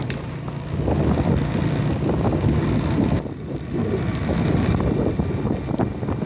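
Wind buffeting the microphone over a motorcycle running along a dirt road, a loud, dense rumble with a faint steady engine hum underneath.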